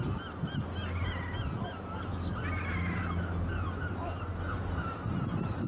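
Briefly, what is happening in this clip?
Many gulls calling at once, short squawks overlapping across the harbour, over a steady low hum.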